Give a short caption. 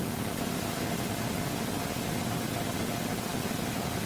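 NASA's 3D-printed rotating detonation rocket engine combustor in steady firing: a loud, unbroken rushing noise of the exhaust.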